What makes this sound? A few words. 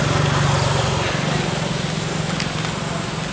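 vehicle engine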